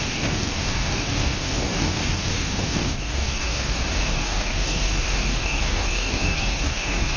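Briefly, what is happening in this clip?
Trigger spray bottle squirting degreaser in quick repeated strokes over a low steady hum.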